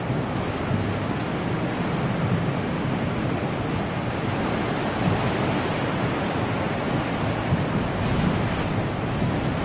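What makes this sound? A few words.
ocean waves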